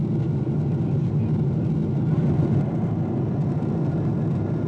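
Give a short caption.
Steady in-flight cabin drone of a Boeing 747-8, the hum of its GEnx-2B engines and the rush of air, heard inside the cabin from a window seat over the wing. The sound is a deep, even rumble that holds level throughout.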